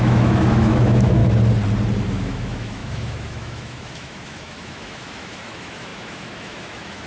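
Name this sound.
thunderstorm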